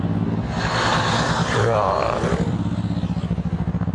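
Motorcycle engine idling steadily, with a swell of passing traffic noise in the middle.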